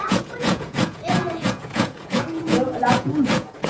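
Raw beetroot being grated on a stainless steel box grater: rasping strokes in a steady rhythm, about three a second.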